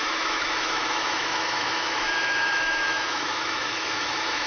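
A small electric motor whirring steadily, with a faint thin whine for under a second a little past the middle.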